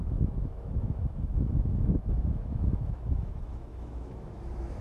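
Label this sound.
wind noise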